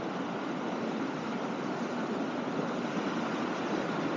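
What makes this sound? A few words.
stream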